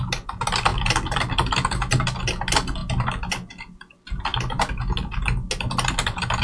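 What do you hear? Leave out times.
Typing on a computer keyboard.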